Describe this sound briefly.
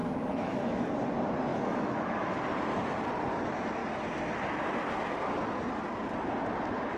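Emergency ambulance siren mixed into steady road traffic noise, the siren's wavering pitch only faintly standing out.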